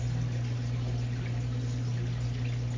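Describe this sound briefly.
Small water sounds and drips in a plastic container of aquarium water as coral frag plugs are rinsed, over a steady low hum.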